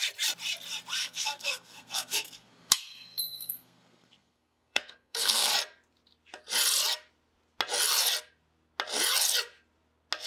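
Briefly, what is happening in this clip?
Hacksaw cutting a brass bar clamped in a vise, in a run of quick back-and-forth strokes.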